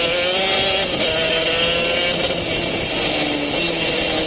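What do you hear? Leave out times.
Racing kart engine heard from on board at speed, its pitch climbing as it accelerates and falling back as it slows for corners, over and over.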